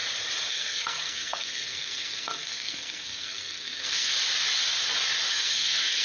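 Freshly grated coconut sizzling in hot ghee in a kadhai as it is tipped in and stirred with a wooden spatula, with three light knocks of the spatula. The sizzle gets louder about four seconds in, as the coconut is spread across the pan.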